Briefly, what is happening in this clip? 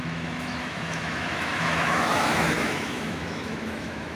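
A car passing by on the street.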